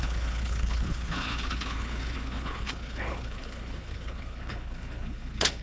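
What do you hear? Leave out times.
An engine idling low and steady.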